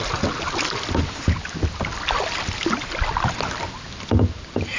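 Kayak paddle strokes splashing through creek water, with scattered knocks and a louder thump about four seconds in.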